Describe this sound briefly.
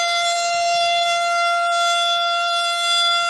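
Noontime city siren sounding the midday hour.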